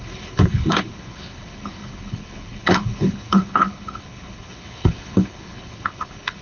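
Lego pieces being handled and set down on a board: scattered light plastic clicks and taps, a few close together, then smaller ticks near the end.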